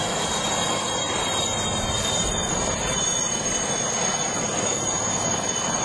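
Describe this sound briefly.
Military transport helicopter hovering low: steady turbine whine with a high ringing tone over a dense rotor and engine rumble.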